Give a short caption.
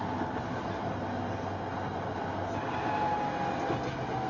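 Inside a Tatra T5C5 tram running on its track: a steady rumble of wheels and running gear with a low hum.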